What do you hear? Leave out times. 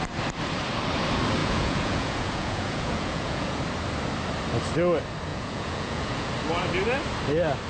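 Whitewater rapids of a swollen, muddy river rushing steadily over rock ledges.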